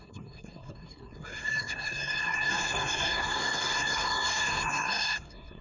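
A steady high tone, two pitches held together with no wavering. It enters about one and a half seconds in, swells over the next second or so, and cuts off suddenly near the end.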